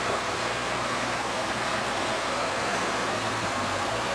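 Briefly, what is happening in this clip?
Steady, even rushing noise that holds constant throughout, with no distinct events in it.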